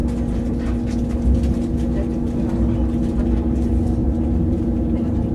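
Inside a German ICE high-speed train moving slowly: a steady low rumble with an even electric hum, and faint passenger voices in the carriage.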